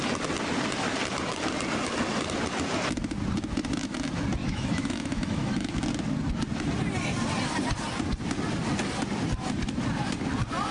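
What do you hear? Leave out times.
Aerial fireworks bursting one after another: a rapid run of bangs and crackles, with crowd voices beneath.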